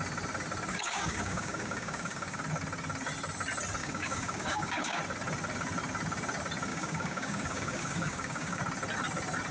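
JCB backhoe loader's diesel engine running steadily while the backhoe arm and bucket work. Two short hissing bursts, about a second in and around five seconds in.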